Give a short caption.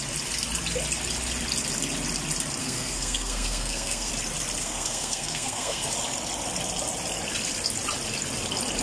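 Water flowing and trickling steadily in a small stream.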